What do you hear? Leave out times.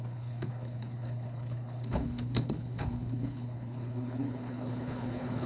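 Nordyne gas furnace humming steadily.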